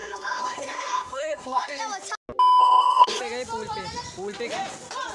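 Several men's voices talking and shouting over one another. About halfway through, a loud, steady, high-pitched beep lasting under a second cuts in over them, after a brief drop to silence: a censor bleep laid over a word.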